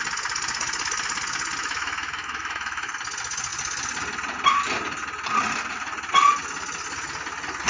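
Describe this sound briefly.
Eicher 333 tractor's three-cylinder diesel engine running with a steady knocking clatter while its hydraulic tipping trolley dumps stone chips.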